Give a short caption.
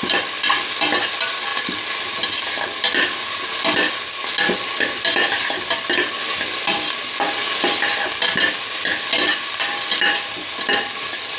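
Beef pieces with onion, tomato, carrot and red chillies sizzling in a hot metal pot, with a utensil scraping and knocking against the pot as they are stirred.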